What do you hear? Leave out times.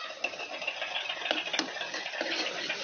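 Metal ladle stirring and scraping a thick spiced mince-and-dal mixture in an aluminium pressure cooker, with a few sharp clinks of the ladle against the pot.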